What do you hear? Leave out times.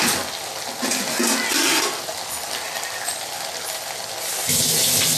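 Goat intestine (boti) curry cooking in a metal pan.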